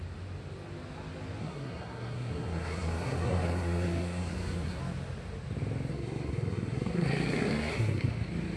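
Motorcycle engines passing on the street. One swells louder from about two and a half seconds in, and a second rises in pitch and grows louder in the last few seconds.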